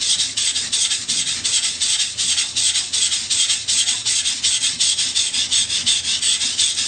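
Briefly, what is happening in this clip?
A steel bunka kitchen knife drawn back and forth under the fingers across a water-soaked whetstone: a wet, rasping scrape on every stroke, in a quick, even rhythm.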